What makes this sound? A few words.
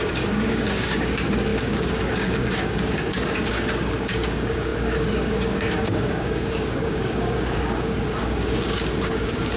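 handling noise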